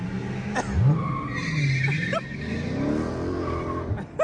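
Dodge Challenger Scat Pack's 392 Hemi V8 exhaust revving hard, its pitch shooting up about a second in, then dipping and climbing again.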